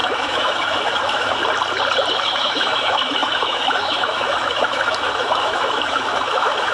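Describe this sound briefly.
Yellowstone River flowing: a steady, continuous rush of moving water.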